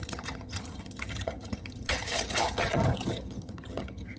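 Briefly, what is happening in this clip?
Packaging being torn open and crinkled by hand in irregular bursts.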